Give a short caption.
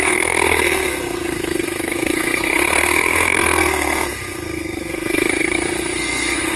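Honda ATC 350X three-wheeler's four-stroke single-cylinder engine being ridden hard.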